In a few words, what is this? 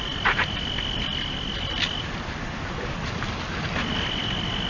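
animal call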